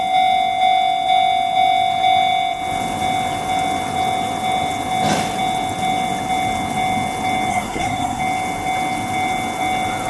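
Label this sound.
level crossing bell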